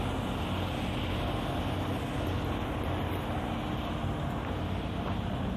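Steady low rumble with a hiss above it, unbroken and even.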